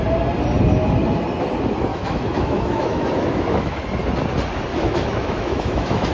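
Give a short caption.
Market-Frankford Line subway train pulling out of an underground station.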